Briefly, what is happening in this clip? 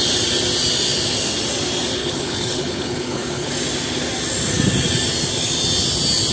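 Heavy construction machinery running steadily.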